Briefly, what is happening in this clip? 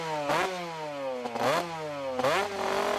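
1980 Gilera 125 B twin-cylinder two-stroke motocross engine revved on the stationary bike.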